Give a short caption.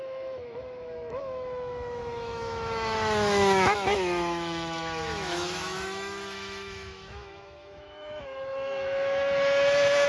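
Two racing motorcycles pass at speed one after the other. Each engine note grows louder as it approaches and drops sharply in pitch as it goes by.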